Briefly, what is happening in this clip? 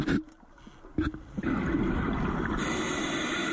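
Scuba diver breathing through a regulator underwater.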